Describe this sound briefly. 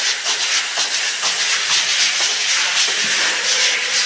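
Stiff long-handled brush scrubbing a wet, soapy rug in quick repeated strokes, a wet swishing hiss.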